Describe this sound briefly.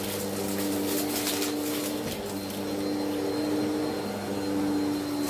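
Bissell CleanView upright vacuum running on carpet with a steady motor hum.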